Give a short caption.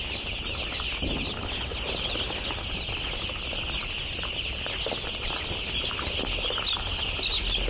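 Hundreds of young chicks peeping all at once: a dense, continuous chorus of high chirps.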